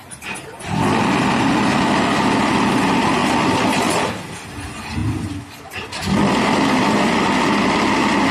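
QT4-18 automatic hydraulic block machine running a moulding cycle: its mould vibration runs loud and steady in two spells of about three and a half seconds each, separated by a quieter gap of about two seconds.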